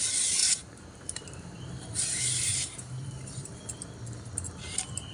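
A knife scraping the fibrous outer skin off a seeded-banana stem core: two short scraping strokes, one at the start and one about two seconds in, with a few light ticks between them.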